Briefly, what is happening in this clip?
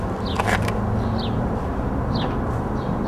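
Street ambience.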